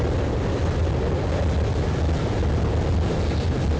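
Loaded freight cars of a Norfolk Southern manifest train rolling over a steel trestle, a loud, steady, deep rumble with no breaks.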